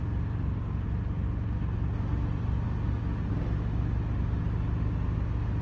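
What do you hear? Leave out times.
An engine running steadily without revving: a constant low rumble with a faint steady whine above it.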